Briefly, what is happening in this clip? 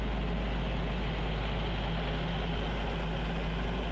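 Silent-enclosure 50 kVA diesel generator set (GFS 40W) running steadily at constant speed, a heavy, unbroken low engine sound with a steady hum.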